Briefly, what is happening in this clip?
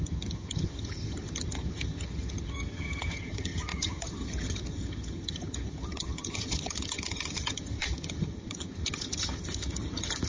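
Clear packing tape being pulled off its roll and wrapped round a PVC pipe joint: crackling and sharp clicks.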